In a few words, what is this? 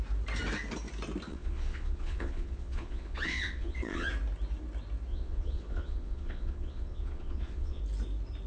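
rat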